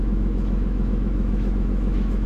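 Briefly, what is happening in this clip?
Fishing boat's engine running with a steady low drone. A few short sharp knocks sound over it.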